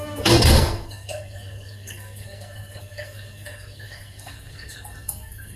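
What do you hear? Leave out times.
Metal lever handle and latch of a door clicking several times as the door is opened.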